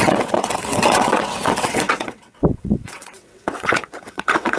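Cardboard box and packaging rustling and scraping as it is handled, then a couple of dull thumps and a string of light clicks as hard plastic Plarail toy parts are knocked and fitted together.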